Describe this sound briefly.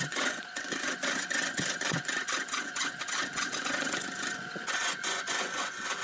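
Turning gouge cutting into an epoxy resin and bamboo blank spinning on a wood lathe: a rough, continuous scraping chatter as the tool peels off shavings.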